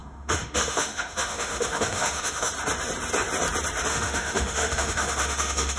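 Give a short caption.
Paintbrush loaded with oil paint stroking and scrubbing across a canvas: a rough, brushy rubbing that comes and goes with the strokes, with short pauses between passes.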